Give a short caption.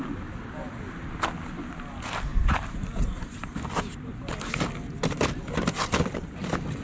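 Plastic VHS tape cases clacking and knocking as a hand flips through them in a cardboard box.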